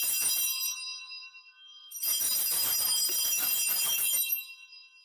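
Altar bells, a cluster of small sacring bells, shaken in jangling rounds: one round ends about half a second in and rings on briefly, and another starts about two seconds in and lasts about two seconds before dying away. They are rung at the elevation of the consecrated host.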